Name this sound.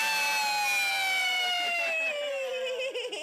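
child squeal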